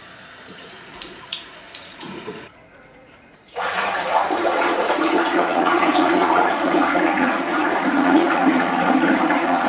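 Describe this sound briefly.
Bathroom sink tap running over a hand into a tiled basin. It starts as a light flow.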